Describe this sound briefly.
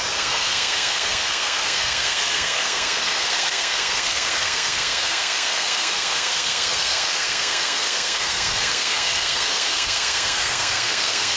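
Steam locomotive approaching slowly, with a steady hiss of steam.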